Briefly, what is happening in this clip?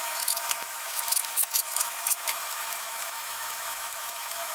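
Karaage pieces deep-frying in hot oil in a pan: a steady sizzle with scattered sharp clicks and pops, bunched a few times.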